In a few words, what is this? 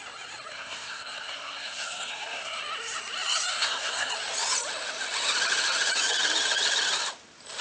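RC car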